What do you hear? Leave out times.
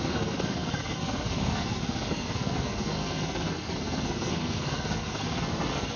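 UH-60 Black Hawk helicopter hovering, its main rotor chopping and its turbines running loud and steady throughout.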